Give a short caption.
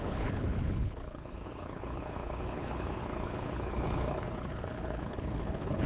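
Paramotor engine and propeller running under heavy wind rush on the microphone.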